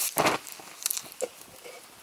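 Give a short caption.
Red-hot steel blade quenched in a can of oil.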